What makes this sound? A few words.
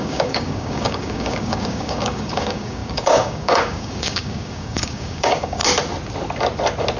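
ratchet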